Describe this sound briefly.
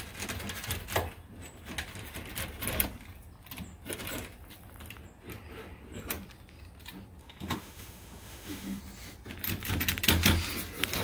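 Spline roller pressing screen spline into the channel of an aluminium screen-door frame: irregular clicks and knocks from the roller and the frame as pressure is put on.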